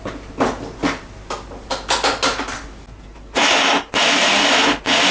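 Clacks and knocks of a steel mixer-grinder jar being set onto the motor base. Then the mixer grinder runs in three short pulses of under a second each, grinding green chillies and ginger into a paste.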